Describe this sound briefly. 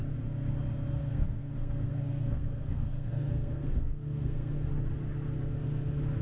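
Boat engine running steadily at cruising speed: a deep, even drone with a steady higher hum over it, heard from inside the small pilothouse cabin.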